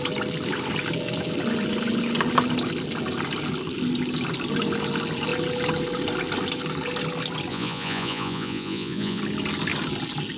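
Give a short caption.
Water running and trickling steadily into a head spa shampoo basin as a client's hair is washed.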